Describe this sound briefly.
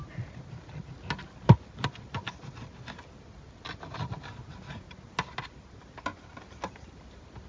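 Knife slicing roasted beef on a metal tray, with irregular clicks and taps as the blade and a spoon meet the tray.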